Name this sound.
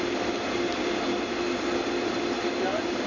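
ventilation fan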